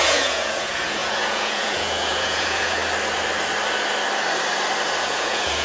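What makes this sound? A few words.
hair dryer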